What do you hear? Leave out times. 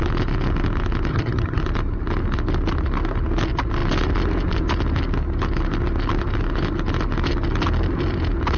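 ATV (four-wheeler) engine running steadily under way on a rough dirt trail, close to the microphone.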